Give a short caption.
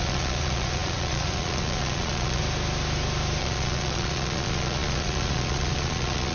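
Steady hiss with a low electrical hum underneath, unchanging throughout: the recording's own noise floor, with no other sound above it.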